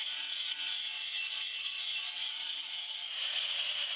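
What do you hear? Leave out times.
Hand-held 4½-inch angle grinder with a general-purpose grinding disc grinding heavy rust off steel plate, loud and continuous. The motor's pitch wavers up and down as the disc is pressed harder and eased off.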